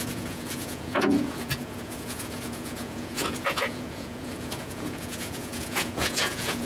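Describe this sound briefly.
Paintbrush rubbing and dabbing black paint onto a sheet-metal box.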